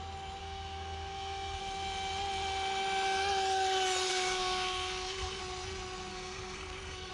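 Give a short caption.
Hosim electric RC speedboat's motor whining at full throttle, with a hiss of spray.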